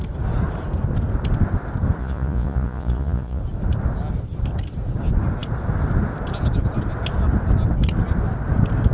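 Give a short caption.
Indistinct chatter of a group of people outdoors over a heavy, steady low rumble of wind on the microphone, with scattered short knocks and clicks of spades and hoes digging into the soil.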